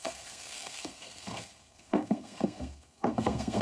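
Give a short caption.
Plastic lid of a Worm Factory worm composting bin being set on and fitted into place: a faint rustle.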